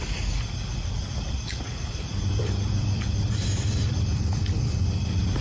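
Insects chirping steadily in the night air, with a faint low hum that comes up about halfway through and a few soft clicks.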